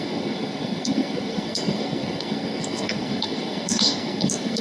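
Computer mouse clicking: scattered single sharp clicks, with a louder double click about four seconds in.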